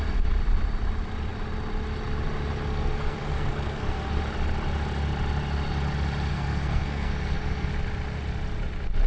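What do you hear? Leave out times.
A JMB Aircraft VL-3 Evolution light aircraft's piston engine and propeller running at low power as it taxis, a steady drone over a strong low rumble.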